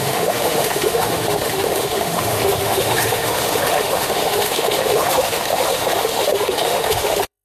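Water trickling and pouring with many small splashes, cutting off suddenly near the end.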